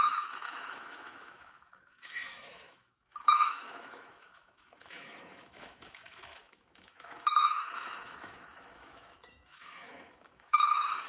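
Dry pinto beans clattering into a glass bowl as they are tipped from a stainless steel measuring cup, and poured from the bag into the cup. There are about five pours a couple of seconds apart, each a sudden rattle that trails off as the last beans settle.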